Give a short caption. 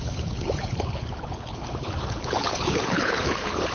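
Wind buffeting the microphone with a fluttering low rumble, over small waves lapping against a stony shore.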